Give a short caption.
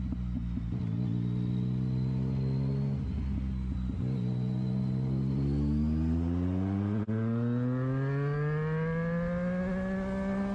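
Motorcycle engine heard from the rider's seat.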